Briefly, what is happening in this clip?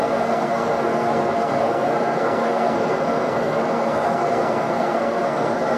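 Milling machine running steadily with a boring bar in its spindle, set up for boring the port bowls of a Cummins 5.9 cylinder head: an even mechanical hum with several steady tones that does not change.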